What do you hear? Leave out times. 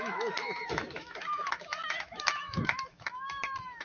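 Several voices calling and shouting across a soccer field during play, with scattered sharp clicks and knocks among them.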